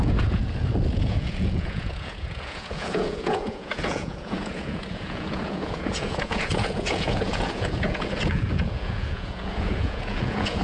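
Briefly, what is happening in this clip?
Mountain bike running fast down a dirt trail: wind rumbling on the camera microphone and tyres rolling on dirt, with frequent clatters and knocks as the bike goes over roots and rocks.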